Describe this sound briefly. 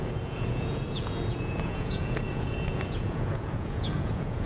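Street ambience: a steady low rumble of passing traffic.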